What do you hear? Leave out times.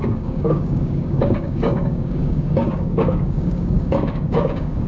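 Alpine coaster sled rolling along its steel tube track with a steady low rumble.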